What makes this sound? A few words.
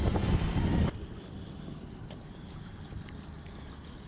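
wind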